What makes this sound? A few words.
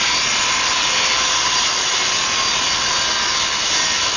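circular saw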